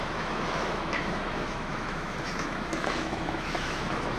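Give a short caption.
Ice hockey being played close to the goal: skate blades scraping and carving the ice, with clacks of sticks and puck and a few sharp knocks.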